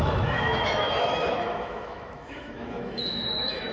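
Players' voices in a large, echoing gym hall, with a low ball thump at the very start. Near the end comes one short, steady referee's whistle blast.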